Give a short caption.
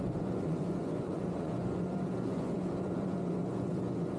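Twin Yamaha 250 outboard motors on a Kingfisher 3025 GFX boat running underway at a steady pace: a constant, even engine drone with no change in speed.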